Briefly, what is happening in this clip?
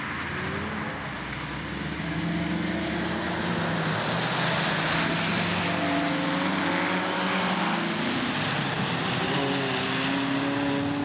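Two track cars lapping a wet circuit, engines revving up and down through gear changes as they pass, one of them a SEAT Arosa fitted with a motorcycle engine.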